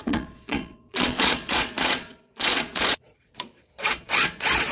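Hand ratchet clicking in a string of short strokes as the strut's nuts and bolts are undone, ending in one longer spell of ratcheting.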